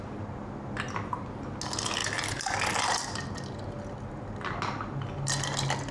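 Ice cubes clinking as they are added to a glass blender jar of milk and mango pieces, in several short bursts of clatter. The longest burst lasts about a second, starting about one and a half seconds in.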